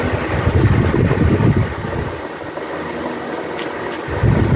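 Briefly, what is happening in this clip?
Several electric standing fans running together, a steady whirring motor hum with faint steady tones.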